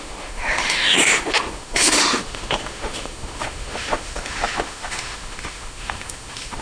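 Close-miked mouth sounds of someone eating fatty braised pork belly. A few louder wet bites and sucks come in the first two seconds or so, then many small smacking chews with little clicks.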